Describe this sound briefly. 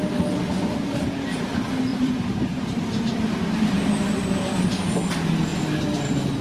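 Indian passenger train running past at speed: a steady rumble of wheels on rails.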